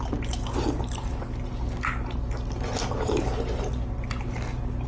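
Milk being slurped from a cereal bowl, small wet sipping and dripping sounds, with a sharp click about two seconds in.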